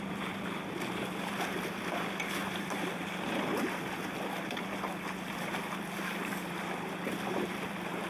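Steady wind and water noise on choppy open water, heard from a boat, with a low steady hum underneath.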